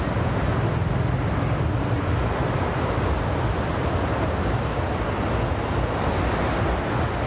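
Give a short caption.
The Ganges, swollen by monsoon rain, rushing through the gates of Bhimgoda Barrage: a steady, loud rush of turbulent white water with a low rumble underneath.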